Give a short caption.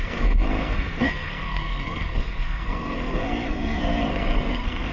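KTM 300 two-stroke enduro motorcycle engine running on a steep dirt climb, its pitch rising and falling as the throttle is worked.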